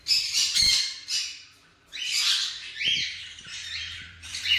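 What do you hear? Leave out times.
Caged budgerigars calling: rapid, repeated bursts of shrill chirps and squawks, overlapping and almost unbroken.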